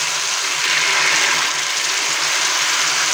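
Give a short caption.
A metal spoon clinking and scraping against a steel bowl as a sabudana batter is stirred, in scattered knocks with quiet gaps.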